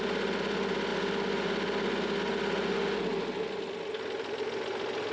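Kubota tractor's diesel engine running steadily. Its deep low rumble fades out a little past halfway, and the engine sound stops abruptly at the very end.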